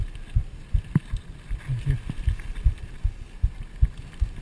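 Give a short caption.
Trek Fuel EX full-suspension mountain bike running fast down dry dirt singletrack: tyre rumble and wind buffeting on the microphone, with frequent sharp rattles and clanks from the bike over bumps.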